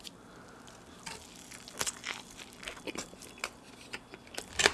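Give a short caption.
A person biting into a Spam musubi close to the microphone.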